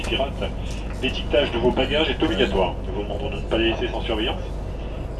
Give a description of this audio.
Taking the train from Paris to Le Havre. The neighbours are playing cards.